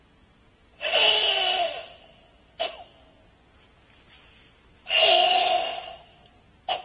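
Forceful ibuki breathing of a karateka performing Tensho kata: two loud breaths about a second long, each followed by a short sharp sound, repeating about every four seconds.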